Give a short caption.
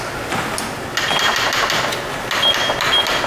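Rapid thumb presses on a mobile phone's keypad.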